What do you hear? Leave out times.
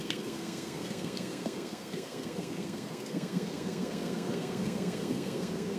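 Steady rush and splash of sea water around a seine net's float line packed with small fish, with a rain-like patter and scattered light ticks.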